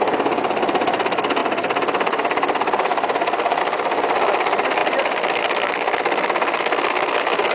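Mil Mi-17 helicopter flying low overhead, its main rotor beating in a fast, steady throb over the turbine noise.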